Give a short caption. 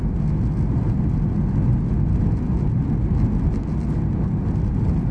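Steady cabin noise inside a jet airliner descending on approach to land: a low, even rumble of the jet engines and the airflow over the fuselage.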